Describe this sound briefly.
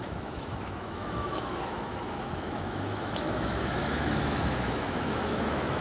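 Road traffic passing on a town street: tyre and engine noise from cars.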